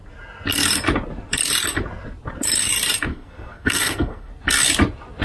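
Socket ratchet clicking in six short bursts, about one a second, as it tightens the nut that draws a scooter crankshaft into its crankcase. The crank is coming in easily, with little weight on the handle.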